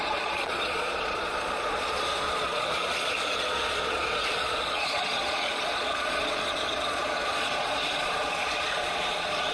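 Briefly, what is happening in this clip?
Onboard sound of a racing kart being driven hard round a track. Its motor and drivetrain run with a rattling mechanical noise that rises and falls in pitch through the corners, with a couple of short knocks.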